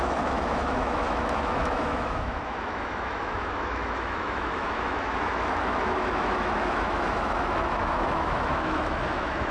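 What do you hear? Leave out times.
Road traffic with heavy trucks driving past.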